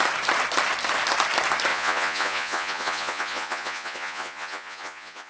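Audience applauding, a dense steady clapping that fades away over the last two seconds and cuts off near the end.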